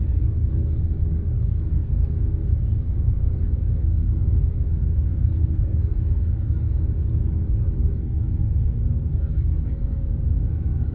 Lawica Airport, runway, flight to Rome - take off
(binaural recording)
roar of engines and cabin ambience during take off